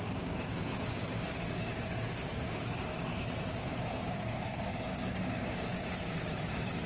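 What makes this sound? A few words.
jet engine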